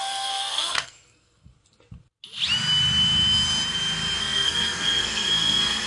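Cordless drill with a countersink bit runs briefly and stops, its motor whine rising as it spins up. About a second later it runs again at a steady whine for several seconds, pressed into a pine block and cutting a countersink, with a low rumbling from the cut. The cheap bit wobbles and cuts poorly.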